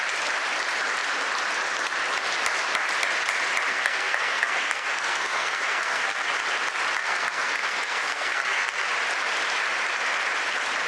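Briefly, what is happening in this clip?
Audience applauding, a dense, steady clapping from a large crowd.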